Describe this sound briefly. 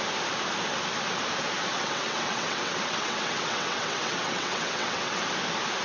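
Waterfall cascading over rocks into a pool: a steady, unbroken rush of falling water.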